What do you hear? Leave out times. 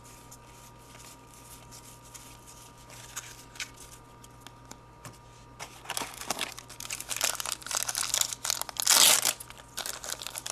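Plastic wrapper of a 1992 Fleer jumbo card pack crinkling as the pack is pulled from the box and torn open.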